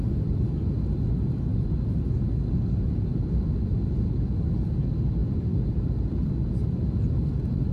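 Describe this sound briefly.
Airbus A321 cabin noise on descent toward landing: a steady, loud rumble of airflow and engines, with a faint steady high whine above it.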